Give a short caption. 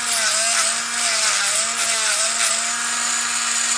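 High-speed handheld micromotor drill (manicure-style) running steadily, its whine sagging briefly in pitch several times under load. A gritty hiss comes from the spinning bit grinding down the sharp edges of a cut fork.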